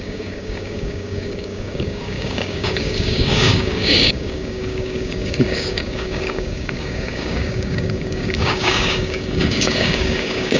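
Low rumble of wind and movement on a body-worn action camera's microphone, with scattered small clicks of climbing gear and crampons on rock. One sharp knock about ten and a half seconds in is the loudest sound.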